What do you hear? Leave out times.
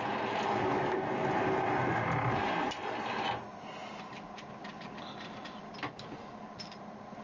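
Small metal lathe running steadily with its gears engaged for screw-cutting while a thread is cut on a steel rod.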